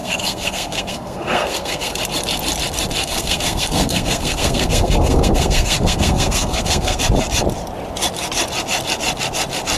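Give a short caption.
Pruning handsaw cutting through a conifer branch, rapid, steady back-and-forth strokes.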